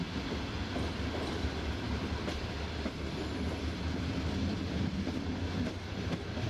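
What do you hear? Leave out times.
A carriage's bogies rolling along the track, heard from inside the carriage at an open window, with the clatter of wheels over rail joints and a steady low drone from the diesel-electric locomotive ahead.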